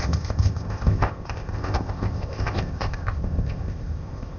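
Boat engine idling with a low, steady rumble, with many small clicks and knocks from fishing gear being handled on deck.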